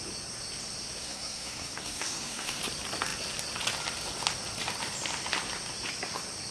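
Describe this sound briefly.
Steady high-pitched drone of forest insects.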